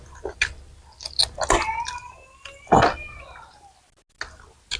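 Scattered mouth noises of eating chicken by hand: lip smacks, sucking on the bones and chewing clicks. A sharp click about one and a half seconds in is followed by a faint high tone that slowly falls.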